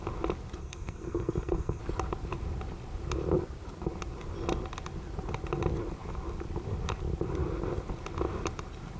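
Wind buffeting the microphone as a low rumble, with choppy waves slapping and splashing against a kayak hull as it is paddled, small sharp water slaps coming every second or so.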